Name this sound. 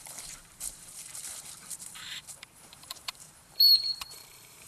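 whistle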